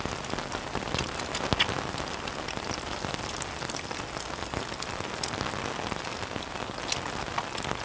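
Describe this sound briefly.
Steady rain falling on the surface around the camp, with many sharp single drop hits scattered through it.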